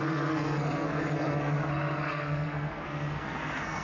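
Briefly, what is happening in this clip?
Track-day car at full throttle on the straight.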